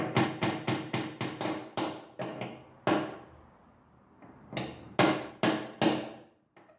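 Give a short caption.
A hammer tapping wooden wedges into the glued joints of a Windsor chair, locking the tenons.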